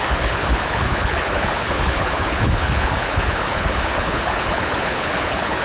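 Glacial meltwater stream rushing over rocks, a steady hiss. Wind buffets the microphone in irregular low gusts, the strongest a little under three seconds in.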